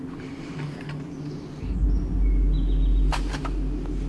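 Horror film soundtrack: a deep low rumble starts about two seconds in and holds, with a sharp click near the end and a few short high tones.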